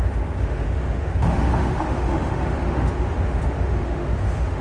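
A car driving past in a parking garage: a swell of engine and tyre noise about one and a half seconds in that fades over the next second or so, over a steady low rumble.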